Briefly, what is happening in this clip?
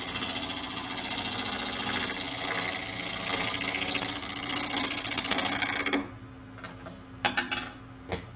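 Wood lathe running while a gouge cuts along a spinning green-wood natural-edge bowl, truing up the wobble it has taken on as it dries.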